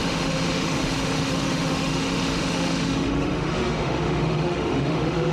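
Large circular sawmill blade sawing white pine, the mill's engine running steadily under it. About three seconds in, the high cutting hiss falls away as the blade comes out of the cut and runs on.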